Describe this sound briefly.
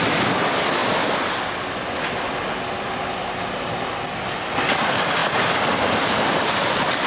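Sea surf washing through the shallows: a steady rush of water.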